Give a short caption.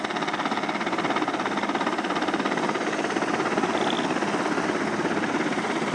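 Sikorsky helicopter hovering: a steady, rapid rotor chop over the engine noise.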